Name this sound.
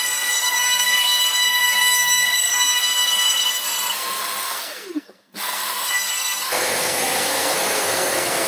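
router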